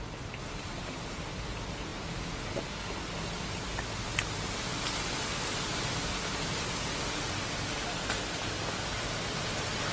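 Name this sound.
car interior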